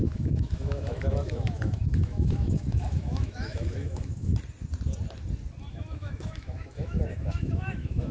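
Indistinct distant voices over a low, uneven rumble.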